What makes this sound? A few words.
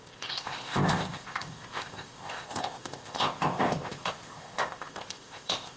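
sewing machine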